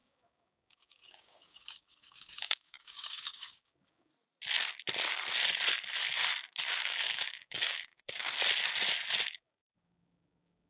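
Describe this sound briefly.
Freshly roasted coffee beans rattling out of a wire-mesh drum roaster onto a woven bamboo winnowing basket, in several dry bursts of rattling with short pauses between.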